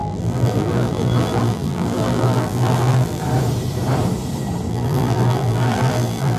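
Keihan electric train moving past a station platform at close range: a low steady hum with the rumble of steel wheels on the rails, swelling and fading over the whole stretch.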